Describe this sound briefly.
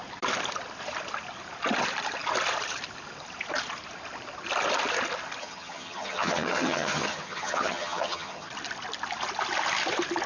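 Stream water trickling, broken by several brief splashes.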